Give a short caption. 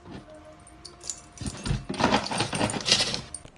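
Hands unpacking boxed goods: rustling and crinkling of paper and plastic packaging with irregular clicks and taps of cardboard.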